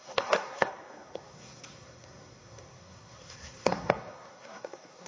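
Ceramic scraper shaving the edges of a soft white plastic tray: short, scattered scraping strokes and small clicks, with a louder knock of handling a little after three and a half seconds in.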